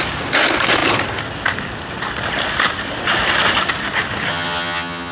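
Dry fallen leaves crunching and rustling as a macaque walks and rummages through the leaf litter, with a loud crunch about half a second in and smaller rustles after it.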